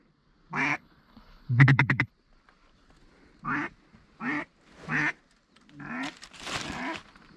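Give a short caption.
Mallard-style quacking.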